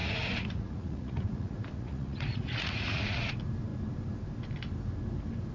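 Cordless impact gun running in two short bursts, one right at the start and one about three seconds in, as it backs out the bolts holding a diaphragm pump's suction manifold.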